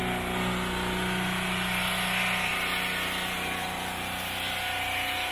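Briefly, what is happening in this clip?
A motor running steadily.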